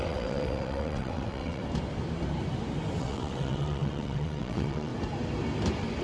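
Train running through the station: a steady, loud rumble, with a faint steady tone that fades out about half a second in and two light clicks.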